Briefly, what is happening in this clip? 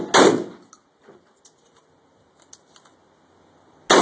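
Shotgun firing: a pair of shots, another pair, a single shot.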